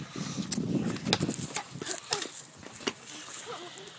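A child's hands and feet knocking and scuffing on a wooden trailer deck, a run of sharp knocks through the second half. A low, raspy sound lasts about a second and a half near the start.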